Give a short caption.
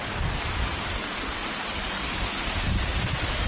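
Small mountain stream and waterfall splashing steadily over rocks into a pool, with wind buffeting the microphone at times.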